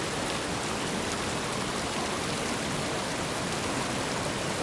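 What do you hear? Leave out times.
Whitewater rapids rushing over rocks.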